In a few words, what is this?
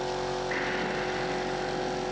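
spray gun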